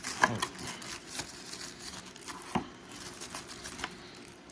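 White wrapping crinkling and rustling as a small screwdriver is unwrapped by hand, with several light clicks and knocks of the tool and box, the sharpest about two and three-quarter seconds in.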